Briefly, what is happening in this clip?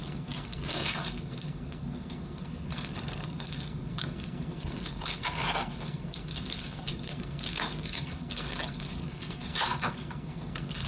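Plastic trading card pack wrappers being handled and torn open, crinkling in scattered short bursts, over a steady low hum.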